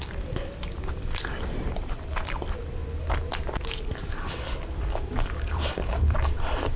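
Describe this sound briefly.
Close-miked eating of sunny-side-up fried eggs with browned edges: repeated biting and chewing, with many short wet mouth clicks and some crunching.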